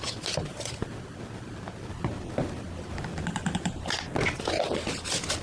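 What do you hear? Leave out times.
Plastic mugs and supplement tubs being handled and set down on a wooden tabletop: scattered knocks and taps, with three longer stretches of rustling.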